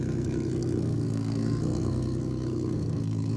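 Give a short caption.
Infiniti G37S's VQ37VHR V6 idling steadily through a custom 3-inch exhaust whose carbon fibre muffler has blown apart, its packing hanging out.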